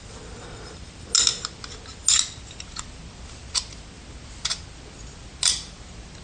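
Hinderer Eklipse folding knife's blade being swung open and shut on its bearings, making a series of sharp metallic clicks: about five over four seconds, the first two and the last the strongest.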